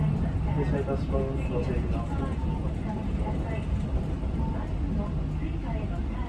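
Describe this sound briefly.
Inside a moving city bus: a steady low rumble of the engine and road, with indistinct voices over it.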